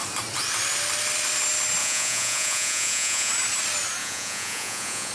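A small high-speed rotary power tool spins up with a rising whine about half a second in, runs at a steady high pitch, then winds down from about four seconds in.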